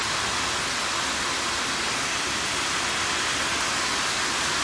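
Steady, even rushing noise of a vacuum running, with no distinct knocks or impacts.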